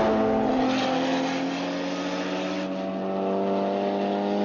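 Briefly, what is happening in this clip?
An Opel Corsa 2.0 turbo and a VW Golf VR6 turbo drag racing at full throttle.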